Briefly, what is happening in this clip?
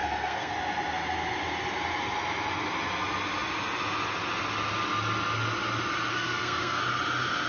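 Mercedes GLC 200d's four-cylinder diesel engine running on a chassis dynamometer, its drive wheels spinning the rollers.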